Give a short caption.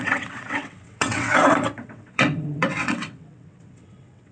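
A spoon stirring a thin sauce of capsicum and onion in a kadhai, scraping and clinking against the pan.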